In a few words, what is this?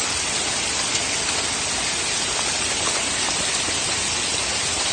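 fish splashing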